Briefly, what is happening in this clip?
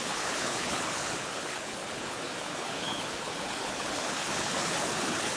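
Small White Sea waves washing onto a stony shore.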